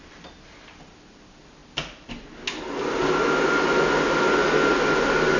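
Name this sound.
blower fan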